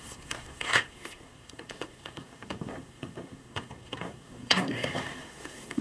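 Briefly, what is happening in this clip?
Scattered clicks, knocks and scrapes of a steel bench vise and a wooden block being handled as the vise is loosened and the block taken out.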